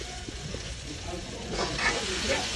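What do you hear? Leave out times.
Ground egusi (melon seeds) frying in oil in a metal pot, sizzling steadily while a spoon stirs it through.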